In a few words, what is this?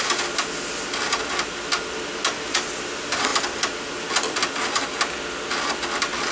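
floppy drive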